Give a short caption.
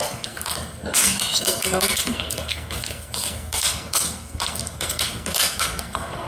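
Metal fork and spoon clicking, tapping and scraping against a plastic container while mashed squash is mixed with egg, in an irregular run of sharp clicks.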